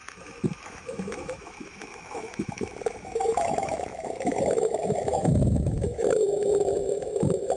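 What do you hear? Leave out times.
Water gurgling and sloshing around the microphone, with irregular low thumps.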